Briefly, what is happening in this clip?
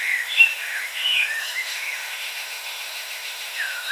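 Songbirds chirping and warbling in busy, overlapping calls, coming in three bouts with quieter stretches between.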